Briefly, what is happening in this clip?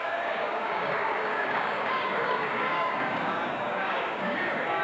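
Crowd chatter filling a gym during a basketball game.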